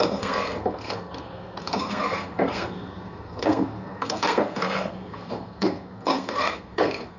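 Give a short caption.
Metal spatula scraping and clinking against the inside of a metal pot while mixing cooked rice, a run of irregular scrapes and knocks.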